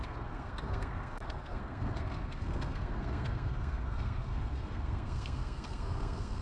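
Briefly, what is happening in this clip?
Wind rumbling on the microphone and tyre noise from a bicycle being ridden along a road, with scattered faint ticks.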